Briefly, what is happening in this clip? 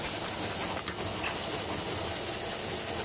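Scroll saw running, its thin reciprocating blade cutting plywood: a steady rasping hiss with a fast, even chatter from the blade strokes.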